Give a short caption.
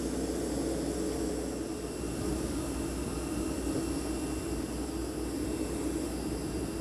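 Jet aircraft running on the ground: a steady, loud rumble with thin, steady, high whining tones over it.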